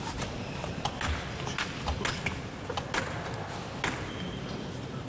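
Table tennis ball clicking sharply on the table and rackets: about half a dozen short, separate ticks, irregularly spaced over a few seconds, over faint hall ambience.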